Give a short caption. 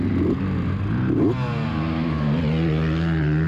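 Fantic motocross bike's engine revving up and down under the rider as it is ridden round the track.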